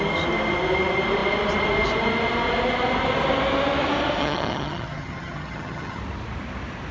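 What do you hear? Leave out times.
Metro train pulling out of an underground station. Its motor whine rises steadily in pitch as it speeds up over the running rumble.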